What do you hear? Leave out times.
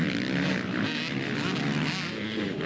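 Motocross bikes' engines revving hard, several at once, their pitch rising and falling with the throttle as they ride the dirt track.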